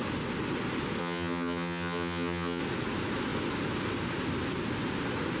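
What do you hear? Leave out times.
Water pouring through a river sluice and splashing into the pool below.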